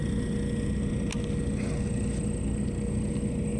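Steady low rumble with a faint steady hum on top, and one sharp click about a second in.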